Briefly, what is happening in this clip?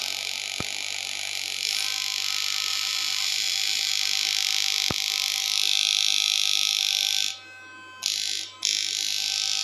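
Homemade 3000-watt fish shocker running: a loud electrical buzz and hiss over a steady low hum.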